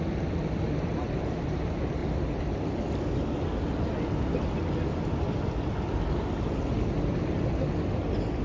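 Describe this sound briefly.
Steady rush and trickle of water in an outdoor fountain pool.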